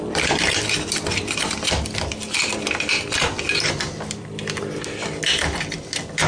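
Screwdriver prying and scraping at a copper-wound part on a computer circuit board: a run of irregular metal clicks and taps, with a louder knock near the end.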